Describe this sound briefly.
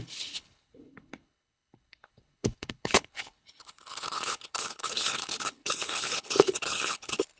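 Aerosol can of Gillette shaving foam hissing as foam is squirted into a plastic syringe barrel: a quick run of small clicks and a short spurt.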